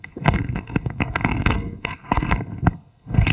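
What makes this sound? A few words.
footsteps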